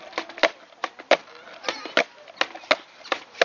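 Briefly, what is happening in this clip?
A skateboard being ollied over and over on asphalt.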